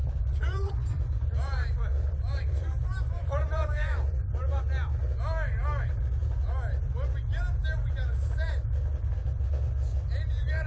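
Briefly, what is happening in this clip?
Voices and a steady low rumble around a Slingshot reverse-bungee ride capsule.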